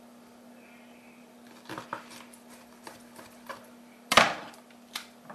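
Kitchen knife chopping through an ear of corn and knocking on a wooden cutting board: a few sharp knocks, two close together about one and a half seconds in and the loudest about four seconds in.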